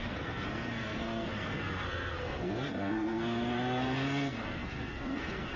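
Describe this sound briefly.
Dirt bike engine revving hard on a motocross lap, its pitch climbing and dropping again and again as the throttle is opened and rolled off through the gears.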